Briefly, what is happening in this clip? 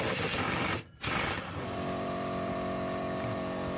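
Pneumatic impact wrench hammering in several short bursts on the drive pulley nut of a Samsung top-load washing machine.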